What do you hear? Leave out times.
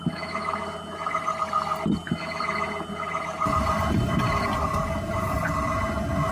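Katadyn PowerSurvivor 40E watermaker's electric pump running with a faint, steady hum, and a few soft knocks.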